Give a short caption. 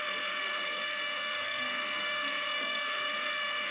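Steady electrical hum with a high-pitched whine of several constant tones.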